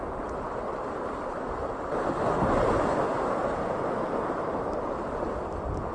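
Rushing whitewater of a mountain river rapid around an inflatable raft, with wind buffeting the microphone; the water grows louder about two and a half seconds in.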